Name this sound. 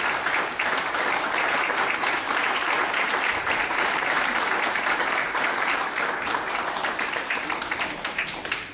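audience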